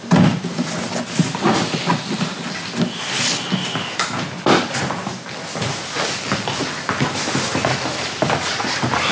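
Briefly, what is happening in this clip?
Storage boxes being handled and stacked.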